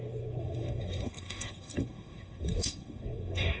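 Small pen blade of a vintage Victorinox Ranger Swiss Army knife folding shut with one sharp snap of its backspring, nearly three seconds in. Light clicks and handling rustle of the knife come before it.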